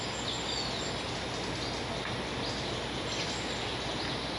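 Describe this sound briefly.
Woodland ambience: small songbirds chirping and singing on and off over a steady background hiss.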